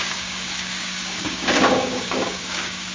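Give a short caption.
Freshly added diced raw potatoes frying in hot oil in a pan, a steady sizzle.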